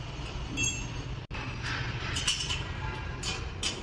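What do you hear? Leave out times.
Irregular metallic clinks and scrapes of galvanized perforated steel cable tray sections being folded into a T-bend and fitted together by hand, with a spanner working at the joints.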